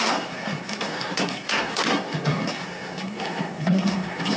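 Airsoft gunfire: sharp snapping cracks, one about a quarter-second in and a quick cluster of four between one and a half and two seconds in, followed by fainter clicks.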